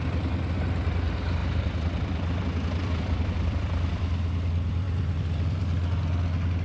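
North American SNJ Texan's nine-cylinder Pratt & Whitney R-1340 radial engine and propeller running steadily in aerobatic flight, a constant low drone.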